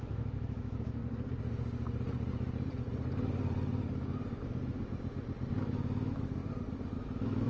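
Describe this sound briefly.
CFMOTO 450MT's parallel-twin engine running under way, its revs rising and falling with the throttle.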